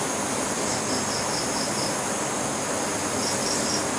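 Crickets chirping faintly: short trains of high-pitched pulses, about four or five a second, repeating every second or so over a steady high drone.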